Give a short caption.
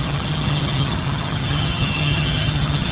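Busy city junction traffic: a steady rumble of motorcycle, scooter, car and truck engines, with short horn toots sounding again and again throughout.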